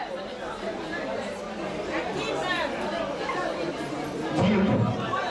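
Overlapping chatter of many voices in a large hall, with no one voice clear. It gets a little louder about four and a half seconds in.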